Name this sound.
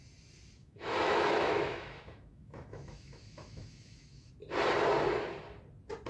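balloon inflation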